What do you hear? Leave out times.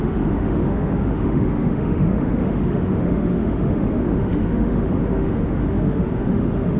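Steady low cabin noise of an Airbus A330-200 in flight, the even rush of engines and airflow heard from an economy seat.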